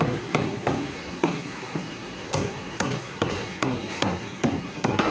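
A heavy meat cleaver chopping mutton on a wooden tree-trunk block, with repeated sharp strikes at roughly two to three a second, unevenly spaced.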